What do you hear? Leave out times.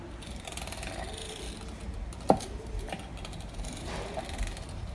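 Fluted shankarpali cutter wheel rolling through rolled dough on a wooden board: a faint, uneven scraping.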